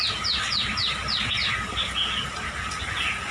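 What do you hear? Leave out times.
Small waves washing up on a sandy, pebbly shore, with birds chirping.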